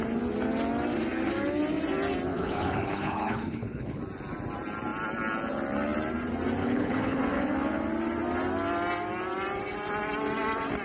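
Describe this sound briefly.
Several racing motorcycles run around the circuit at high revs, their engine notes overlapping, the pitch climbing and dropping again and again.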